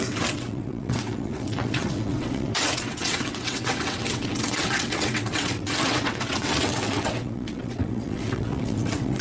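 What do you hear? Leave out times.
Plastic freezer bags crinkling and rustling as they are opened and handled, with scattered sharp clicks and knocks, over a steady low hum.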